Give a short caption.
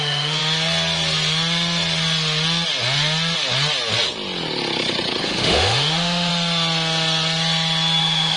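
Stihl MS660 two-stroke chainsaw cutting through a teak log.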